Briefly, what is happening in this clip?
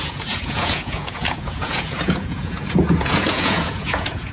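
A large dog nosing and pawing through newspaper inside a plastic pet carrier: irregular rustling and crinkling of the paper in several louder spells, with a few sharp clicks.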